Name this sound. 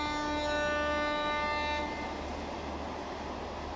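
bagpipes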